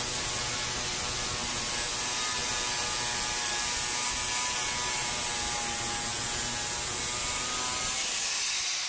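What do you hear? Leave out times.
Angle grinder with an abrasive disc grinding the steel of a knife blank cut from a circular saw blade.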